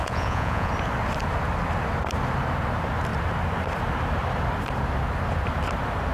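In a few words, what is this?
book pages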